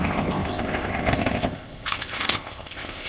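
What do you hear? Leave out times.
Remote-controlled wooden tracked tank rolling on a concrete path, its wooden tracks and drive clattering steadily.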